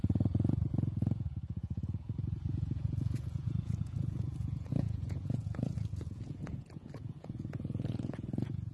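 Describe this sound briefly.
Motorcycle engine running at low speed on a rough dirt trail, its level swelling and dipping repeatedly with the throttle.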